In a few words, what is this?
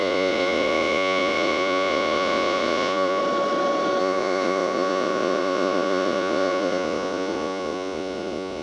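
vacuum former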